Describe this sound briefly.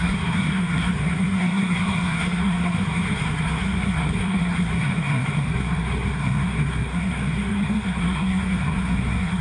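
Light floatplane's piston engine and propeller running steadily in cruise, heard from a camera mounted outside on the wing strut, with steady airflow rush over the mic.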